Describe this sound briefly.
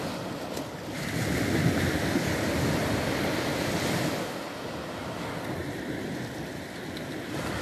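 Small Baltic Sea waves breaking and washing up the sand.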